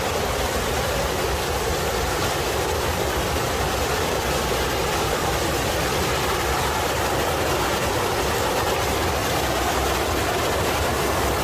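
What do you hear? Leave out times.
Steady, loud rush of white water pouring through a watermill's sluice beneath a wooden water wheel.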